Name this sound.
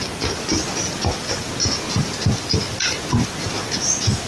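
skewer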